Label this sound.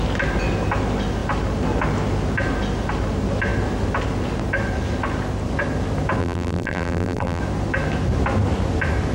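clock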